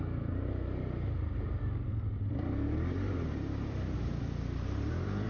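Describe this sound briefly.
Can-Am Outlander ATV engine running under throttle, its pitch rising and falling as it revs up and eases off.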